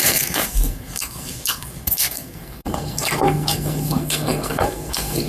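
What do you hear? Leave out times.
Close-up chewing of crunchy garlic toast topped with mashed avocado: soft wet mouth clicks and crunches.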